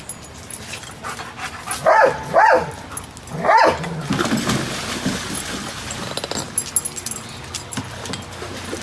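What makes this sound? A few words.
dog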